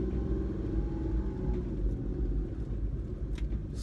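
Kei van's engine and road rumble heard from inside the cabin as it creeps along at low speed. A steady engine hum sits over a deep rumble and fades about halfway through as the van eases off.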